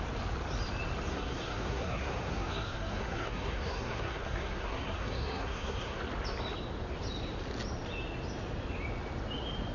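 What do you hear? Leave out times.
Small birds chirping repeatedly over steady outdoor background noise.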